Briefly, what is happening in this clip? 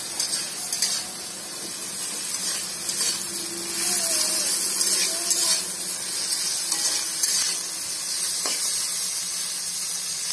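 Sliced onions and garlic frying in oil in a large metal kadai with a steady sizzle.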